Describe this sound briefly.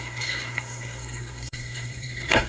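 Simple syrup of sugar and water boiling in a saucepan, a steady bubbling hiss.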